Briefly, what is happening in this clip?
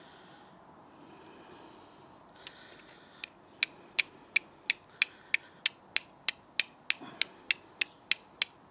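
Steel striker on flint, sending sparks onto charcloth to catch an ember.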